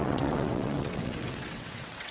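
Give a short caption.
Thunderstorm: steady heavy rain with loud thunder peals breaking again and again.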